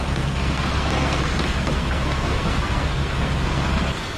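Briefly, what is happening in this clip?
Wind buffeting the microphone over water rushing along the hull of a sailing yacht under way.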